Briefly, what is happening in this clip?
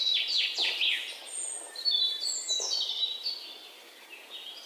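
European robin singing.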